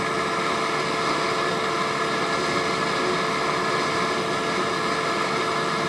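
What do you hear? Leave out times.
Honda Ruckus scooter running at a steady cruising speed: an even engine and drivetrain hum that never changes pitch, over a steady rushing noise.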